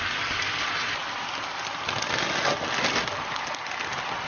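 Chicken and vegetables sizzling in a hot wok, a steady hiss full of fine crackles, as they are stirred with a wooden spatula.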